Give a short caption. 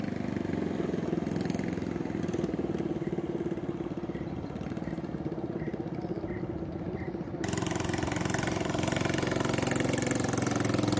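Racing katinting longtail boat engines running flat out.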